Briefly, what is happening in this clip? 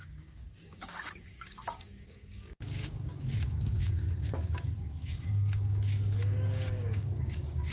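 Hands swishing peeled garlic cloves and herb leaves in a metal basin of water: small splashes, drips and light knocks against the basin.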